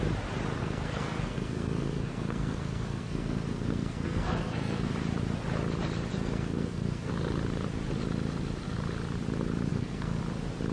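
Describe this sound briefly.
Six-month-old Munchkin kitten purring steadily and continuously, close up, while it kneads and mouths a soft pajama blanket in contentment.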